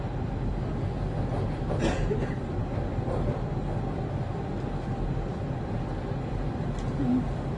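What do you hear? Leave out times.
TTC Line 1 subway train running between stations, heard from inside the car: a steady low rumble of wheels and running gear.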